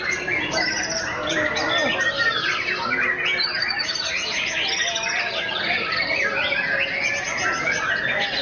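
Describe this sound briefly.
White-rumped shamas (murai batu) singing at once, a dense, unbroken chorus of overlapping whistles, chattering and rapid trills from several birds.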